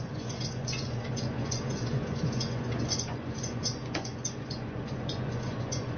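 Hot frying oil in a steel saucepan on a gas burner crackling and popping in quick, irregular snaps, over a steady low hum.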